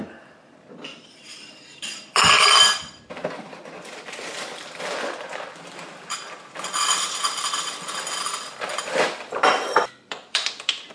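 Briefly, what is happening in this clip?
Breakfast being made by hand: a cereal box handled, dry cereal poured into a ceramic bowl with a long rattling hiss, and a series of separate clinks and knocks of a spoon against the bowl and dishes.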